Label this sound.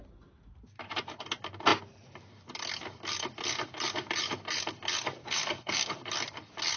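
ratchet wrench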